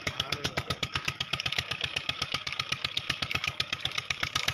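Stationary single-cylinder engine driving a tube-well pump, running steadily with an even beat of about eight strokes a second.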